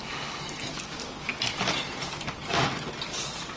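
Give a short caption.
Scattered clicks and soft handling noise as rotisserie chicken is pulled apart and eaten by hand.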